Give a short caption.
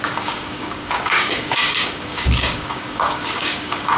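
Irregular small clicks, clinks and clatter of a plastic hoist pendant control and small parts being handled and taken apart on a metal workbench, with a steady faint hum underneath.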